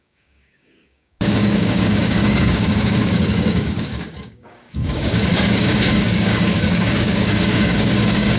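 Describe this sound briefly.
Sewing machine stitching lace trim onto satin fabric in runs.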